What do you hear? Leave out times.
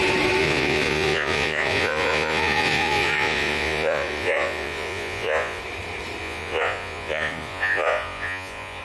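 An electric local train pulls away.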